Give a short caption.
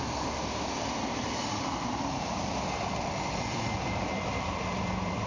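Steady city street traffic from a busy intersection: cars, a coach and trams running past.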